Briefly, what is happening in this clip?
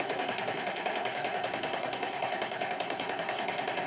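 Stuart triple-expansion model marine steam engine running fast on live steam, giving a rapid, even beat that holds steady throughout.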